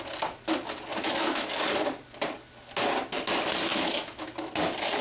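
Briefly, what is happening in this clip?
The plastic casing and keys of an old 1980s word processor crack, click and rattle under the weight of heavy leather boots as it is stood on and crushed. The clatter is dense and irregular.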